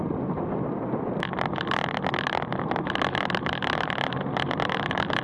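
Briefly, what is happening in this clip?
Wind rushing and buffeting over the camera microphone on a road bike at about 40 km/h, over tyre noise.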